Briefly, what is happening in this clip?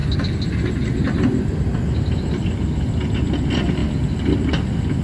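Outdoor ambience at a canal bank: a steady low rumble, with a few faint high chirps of birds or insects over it.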